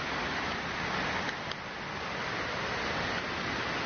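Steady rushing of a waterfall, with a couple of brief clicks, the sharper one near the end.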